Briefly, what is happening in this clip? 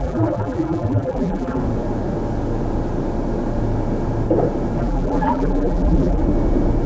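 Running sound inside a Sotetsu 8000 series electric train with Hitachi GTO-VVVF traction equipment: a steady rumble of motors and wheels on rail at speed.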